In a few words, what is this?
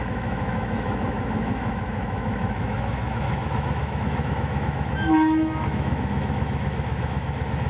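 diesel locomotive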